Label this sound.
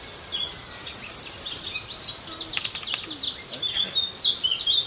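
insect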